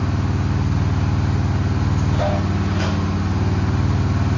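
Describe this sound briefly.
Honda GX270 single-cylinder engine on a walk-behind tracked dumper running under load as the machine is driven, its note rising and falling with engine speed several times. A few sharp clacks stand out over the engine.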